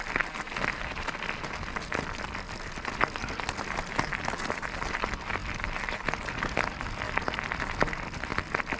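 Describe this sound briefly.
Bicycle tyres rolling over a gravel grade: a continuous dense crackle of crunching stones.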